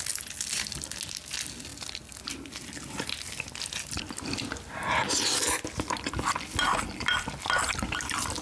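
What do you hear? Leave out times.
Close-miked eating and food-handling sounds: a plastic packet of seasoned laver crinkling and dry seaweed crunching, with a spoon clinking and scraping in a ceramic bowl of rice and soft chewing. There are several louder stretches of crackling.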